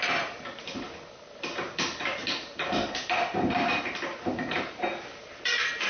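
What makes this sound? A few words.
stand mixer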